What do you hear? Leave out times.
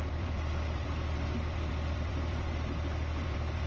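Universal 445 DT tractor's four-cylinder diesel engine running steadily as the tractor drives across the field, heard from inside its cab.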